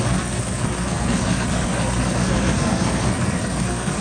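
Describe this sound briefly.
John Deere 4400 combine running under load while cutting soybeans. Its engine and threshing machinery make a steady mechanical drone with a low hum.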